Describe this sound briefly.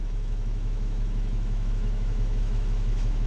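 Fire engine's diesel engine idling with a steady low hum while the rig stands still.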